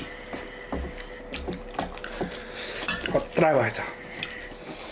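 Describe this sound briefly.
A metal ladle clinking against a glass serving bowl and a steel plate as curry is spooned out.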